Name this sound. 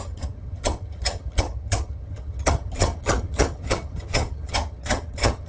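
knitting machine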